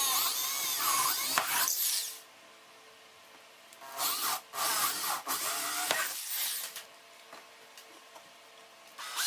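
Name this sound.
cordless drill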